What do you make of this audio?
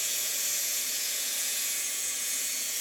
Sound effects > Other mechanisms, engines, machines
TOOLPowr-Samsung Galaxy Smartphone, CU Hercules Electric Saw, Cutting Wood Nicholas Judy TDC
A Hercules electric saw cutting wood.
Phone-recording, wood, cut, electric-saw